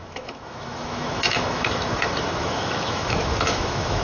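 A few light metallic clicks and clinks as a steel cutting blade is seated into the blade holder under a Honda HRC215 lawnmower's deck, over a steady background hiss that comes up about a second in.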